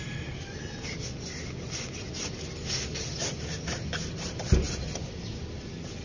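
Hands rubbing and working a metal pipe and its hose clamps: a run of quick scraping rubs, with a single knock about four and a half seconds in.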